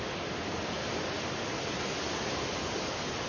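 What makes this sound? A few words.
ocean waves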